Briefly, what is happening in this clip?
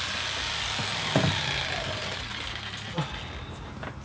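Electric jigsaw cutting an opening for a plug socket in the painted wooden front panel of a bench seat.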